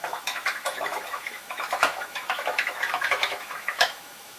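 A paintbrush clicking and rattling against the inside of a small stainless-steel cup as it is stirred about: a quick, irregular run of ticks for about four seconds, then one more tap.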